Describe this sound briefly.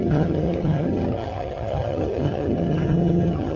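A fishing boat's engine running steadily.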